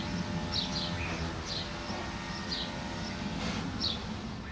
Rue de Bourbuel, Niévroz, France - A walk along the street
birds, cars, tractor, sound of my footsteps on the pavement.
Tech Note : Sony PCM-M10 internal microphones.